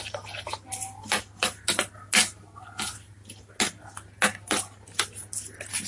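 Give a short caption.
A steel spoon beating raw egg with chopped onion in a bowl: irregular sharp clinks of the spoon against the bowl.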